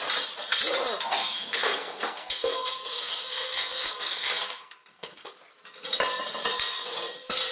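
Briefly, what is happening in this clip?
A dog's bowl clattering and banging over and over.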